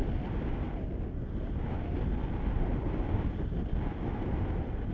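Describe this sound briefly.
Wind from the paraglider's airspeed buffeting the camera microphone: a steady, loud, low rush of wind noise.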